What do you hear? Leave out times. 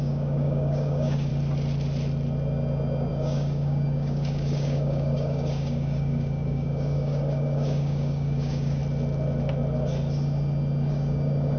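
Home mechanical ventilator cycling.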